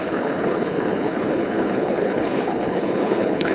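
Butane crème brûlée torch burning with a steady hiss as its flame scorches the edge of the wood.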